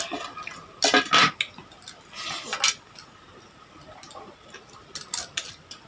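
Fingers mixing rice and curry on a steel plate: a few short, soft scraping and squishing sounds, the loudest about a second in.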